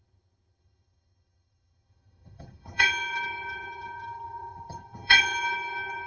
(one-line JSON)
{"title": "Pl. du Château, Frazé, France - Frazé - Église Notre Dame", "date": "2019-10-15 11:00:00", "description": "Frazé (Eure et Loir)\nÉglise Notre Dame\nUne seule cloche - 11 heures", "latitude": "48.26", "longitude": "1.10", "altitude": "191", "timezone": "Europe/Paris"}